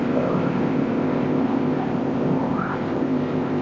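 Steady drone of the M.S. Oldenburg's diesel engines underway, mixed with water rushing past the hull and wind buffeting the microphone.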